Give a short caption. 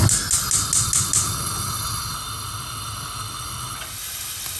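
Minced onion frying in olive oil in a non-stick pan, sizzling steadily.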